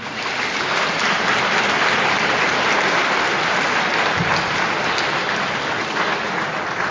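Audience applauding, starting all at once and beginning to fade near the end.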